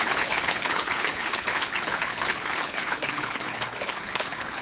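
A group of people applauding: dense, steady clapping that slowly thins and quiets toward the end.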